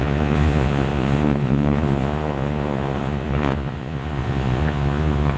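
Motorcycle running steadily along a road, with heavy wind buffeting the microphone.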